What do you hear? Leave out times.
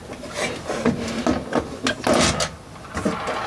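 Irregular clicks and clatter of hard plastic and metal parts as a time switch's faceplate and relay assembly is handled and set down into its case.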